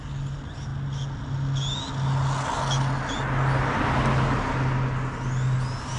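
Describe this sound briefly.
Electric Team Associated RC buggy driving back and forth on asphalt: a whining motor that rises and falls with tyre noise swelling as it passes, several times.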